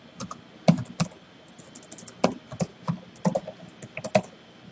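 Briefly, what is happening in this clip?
Typing on a computer keyboard.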